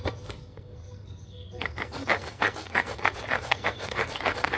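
Manual hand chopper being worked on onions, a rapid run of clicking, clattering strokes about four to five a second starting about one and a half seconds in, after a few light knocks as it is picked up.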